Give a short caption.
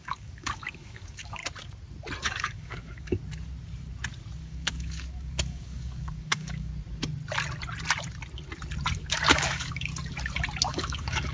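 Shallow muddy water trickling and splashing as hands work in it.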